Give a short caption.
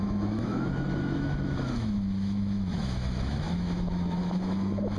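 A motorboat engine running under way with a steady hum.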